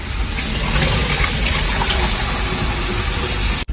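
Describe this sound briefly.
Kitchen faucet running water into a saucepan of cut potatoes while they are rinsed of starch and the water is tipped off into the sink.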